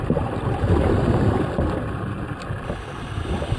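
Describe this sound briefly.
Underwater sound heard muffled through a waterproof camera housing.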